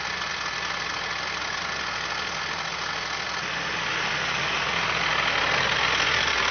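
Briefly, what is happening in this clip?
Heavy circular saw cutting through a wooden railroad tie.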